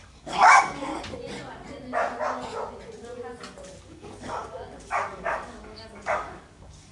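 A small dog barking excitedly in short, loud barks a second or two apart, the loudest about half a second in.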